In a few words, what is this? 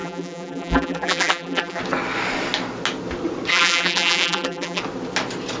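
drink pouch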